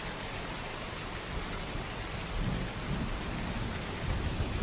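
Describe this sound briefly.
Heavy rain falling steadily, with deep rumbles of thunder.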